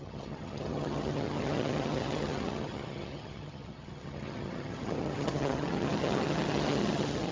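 Ocean surf: two waves wash in one after the other, each swelling and fading over a couple of seconds, the second cutting off suddenly near the end.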